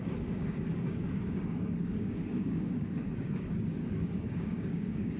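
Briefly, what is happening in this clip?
Steady low rumble of a steam train's open passenger carriage running along the track, heard from a seat on board.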